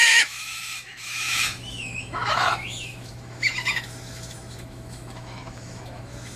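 Moluccan cockatoo calling: a loud harsh call right at the start, then three shorter calls, some with a wavering pitch, over the next four seconds.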